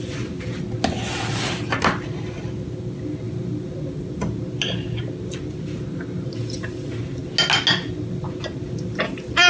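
Light clinks of a metal spoon and fork against a plate, over a quiet steady room hum. A short falling voice sound comes right at the end.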